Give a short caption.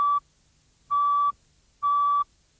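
Broadcast countdown leader.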